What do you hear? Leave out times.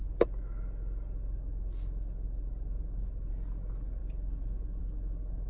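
Car interior: a steady low engine hum.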